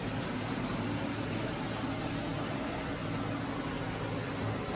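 Steady mechanical hum with a hiss over it, unchanging throughout.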